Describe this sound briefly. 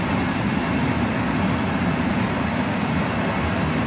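Freight train of tank wagons running past on the line below.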